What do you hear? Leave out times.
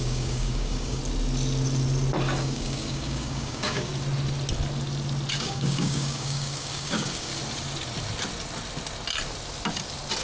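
Glazed wild boar rib roasts sizzling on a hot grill grate.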